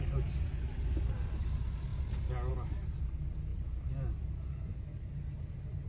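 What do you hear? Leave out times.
Car engine and road noise heard from inside the cabin while driving slowly: a steady low rumble. Voices from the street come through a few times.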